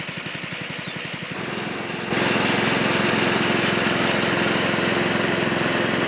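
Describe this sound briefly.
Small lawn mower engine running steadily with a fast, even pulse.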